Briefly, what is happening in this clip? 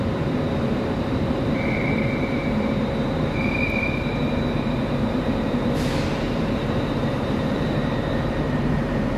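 Passenger trains running at the platforms.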